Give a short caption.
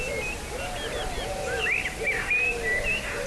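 Countryside dawn chorus: many birds chirping and singing at once, with a dense string of short, low repeated calls beneath them.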